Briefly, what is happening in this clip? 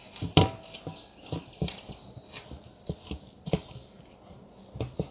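Hands packing and patting wet mud around the rim of an upturned aluminium pan that covers a tandoor, sealing it.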